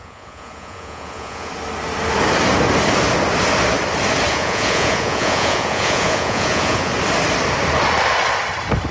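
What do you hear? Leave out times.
A Great Western Railway Hitachi Intercity Express Train approaches and runs through the station at speed. Its rumble builds up.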